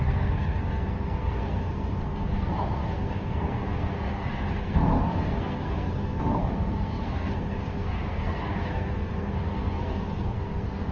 remscheid, dörpmühle: windrad - the city, the country & me: wind turbine
the city, the country & me: may 8, 2011
Remscheid, Germany, May 2011